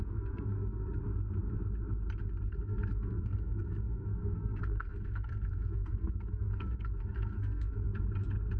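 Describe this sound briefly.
1997 Hyundai Excel SOHC rally car's four-cylinder engine running steadily under load, heard from inside the stripped cabin, with frequent sharp clicks of gravel striking the underbody.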